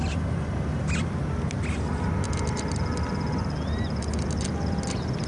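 High-pitched bird chirps and a rapid ticking trill over a steady low rumble.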